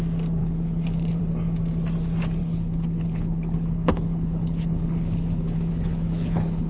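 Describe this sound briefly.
Steady low hum of a car's engine idling, heard inside the cabin, with a few faint clicks.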